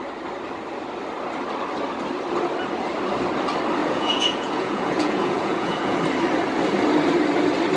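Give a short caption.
Kiddie roller-coaster train rolling along its elevated steel track, its wheels rumbling louder as it passes.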